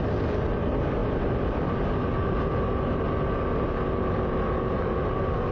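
Sprint car's V8 engine running hard at a steady pitch, heard from an onboard camera mounted in the cockpit.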